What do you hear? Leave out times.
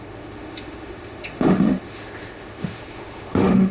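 Glass bottles knocking and clinking against a countertop as they are handled and set down.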